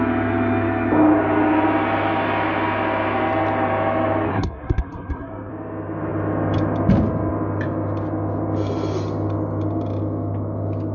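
A large gong and cymbals struck and left ringing in a dense wash of overtones, with a fresh strike about half a second in. The ring is cut down suddenly about four and a half seconds in, a softer hit comes a couple of seconds later, and the ringing carries on over a steady low hum.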